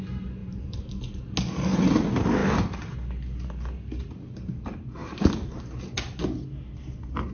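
A knife slitting the packing tape on a cardboard box: a sharp click, then a loud tearing rip lasting about a second. After it come a few short knocks and rustles of the cardboard flaps being pulled open.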